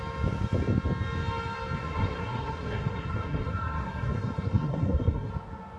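Locomotive air horn sounding one long, steady chord as a train approaches, fading out near the end, over a low rumble.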